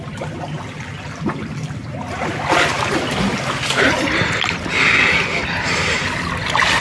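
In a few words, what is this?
pool water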